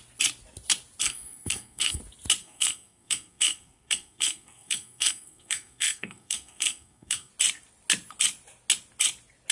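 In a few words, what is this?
fuel injector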